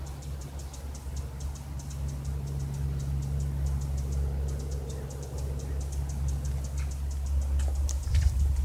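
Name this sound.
light aircraft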